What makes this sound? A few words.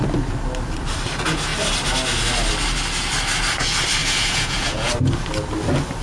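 cardboard scraping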